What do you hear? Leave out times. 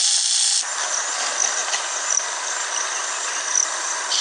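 Insects chirping in a steady, high, pulsing chorus over a soft outdoor hiss.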